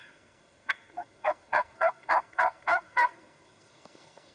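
Turkey yelping: a series of about ten loud, sharp yelps at roughly three a second.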